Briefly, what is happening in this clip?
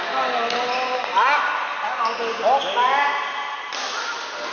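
Badminton rally.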